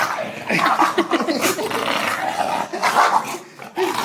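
English bulldog growling and barking as he bites and tugs at a person's shoe in rough play. The growling is loudest from about a second in and eases near the end.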